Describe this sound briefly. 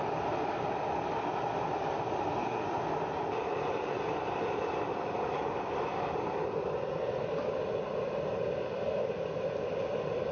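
Homemade waste-oil burner stove burning with a steady rushing noise of flame and forced air.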